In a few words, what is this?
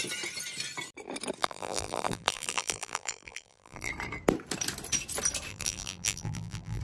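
glass bottle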